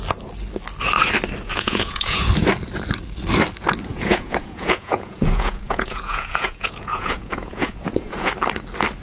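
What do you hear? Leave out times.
Close-miked chewing of pieces of a red apple: irregular crisp crunches throughout.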